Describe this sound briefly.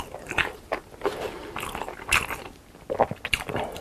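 Close-miked chewing and biting of BHC fried cheese balls: an irregular stream of crunches and crackles from the fried crust as they are chewed.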